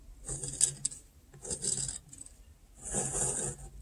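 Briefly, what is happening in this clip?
Pen drawing straight lines on notebook paper.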